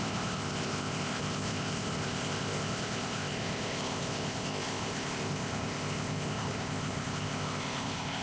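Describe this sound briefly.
Six-cylinder Kirloskar diesel generator set running steadily with no electrical load.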